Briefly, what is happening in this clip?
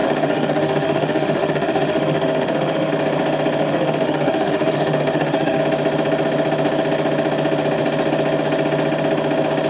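Super 8 film projector running: a steady motor whir with the rapid mechanical clatter of the film transport and some hiss.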